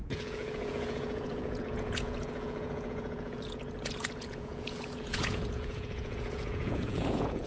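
An engine running steadily with an even hum, while a hand sloshes and splashes through a shallow pool of muddy water. The engine grows louder about five seconds in.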